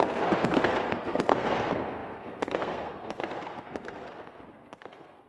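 Fireworks crackling, many sharp pops over a dense hiss, dying away gradually to nothing by the end.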